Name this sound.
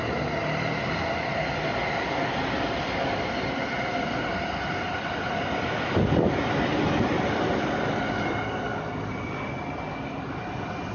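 train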